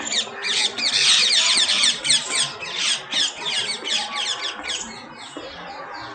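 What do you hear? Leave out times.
A flock of birds calling.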